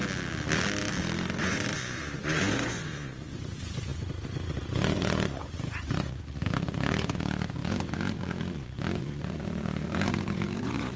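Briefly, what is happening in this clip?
Kawasaki KLX trail bike's single-cylinder four-stroke engine running under load and being blipped as the bike is ridden over river rocks, with frequent short knocks and clatter.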